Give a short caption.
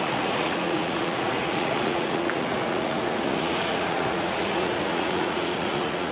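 Boeing 777-300 airliner's jet engines running at low taxi power as it taxis: a steady rushing noise with a faint hum that drifts slightly in pitch.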